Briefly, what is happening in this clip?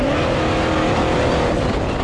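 V8 engine of a Ford Ranger desert race truck heard from inside the cab at speed, its pitch climbing and dropping again and again as the driver works the throttle, over a constant rush of wind and off-road rattle.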